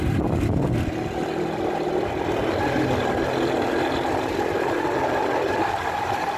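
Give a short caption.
Motorcycle engine running as the bike rides slowly along a lane.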